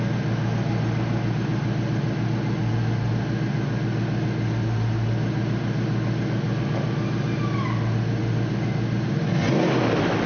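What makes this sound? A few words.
car engine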